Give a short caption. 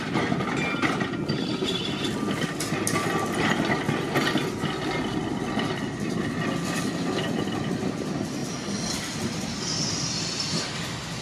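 Electric tram running on rails.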